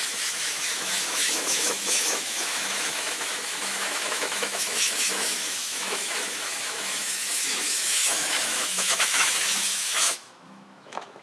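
Compressed-air blow gun on an air hose blasting steadily to blow dust off a car headliner, cutting off suddenly about nine and a half seconds in, followed by one short blast.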